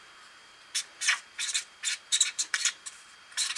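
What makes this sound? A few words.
marker writing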